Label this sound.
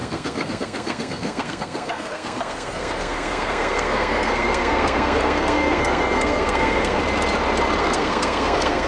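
steam locomotive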